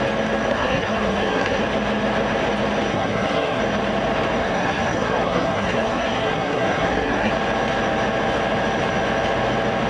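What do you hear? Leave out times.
EMD SD50 diesel locomotive with its train running steadily on the track.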